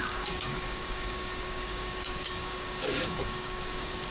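A handful of light, sharp computer-mouse clicks, two of them close together a little past two seconds in, over a faint steady hum.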